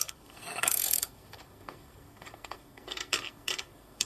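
Ratcheting wrench clicking in two quick bursts as it backs a nut off a rusty stud. Then come scattered light metal clicks as the loosened nut is turned off by hand.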